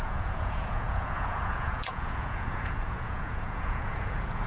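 Wind buffeting the microphone, a steady low rumble, with a single sharp click about two seconds in.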